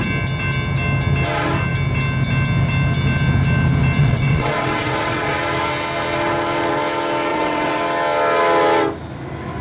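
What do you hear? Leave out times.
Diesel freight locomotive's multi-chime air horn sounding a series of long blasts as the train approaches.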